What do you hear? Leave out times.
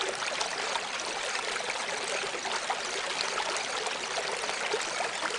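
Steady, even rushing sound of flowing water, like a stream, serving as the masking track of a subliminal audio.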